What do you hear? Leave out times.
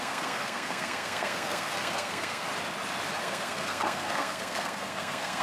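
Tractor and trailed forage harvester chopping corn for silage and blowing it into a trailer: a steady, loud, noisy rush of machinery.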